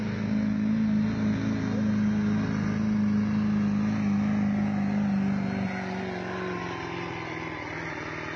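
Truck engine held at high revs through its aftermarket exhaust, a loud steady drone, then the revs fall away over the last few seconds.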